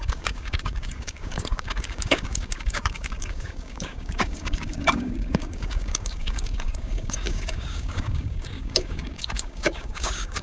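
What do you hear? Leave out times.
Close-miked eating: wet chewing and lip-smacking with many irregular sharp mouth clicks, as rice, curry and grilled meat are eaten by hand.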